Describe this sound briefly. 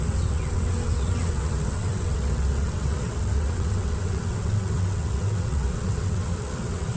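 Honeybee swarm buzzing: a steady, even hum from the mass of bees on the ground at close range, with a steady high-pitched whine running above it.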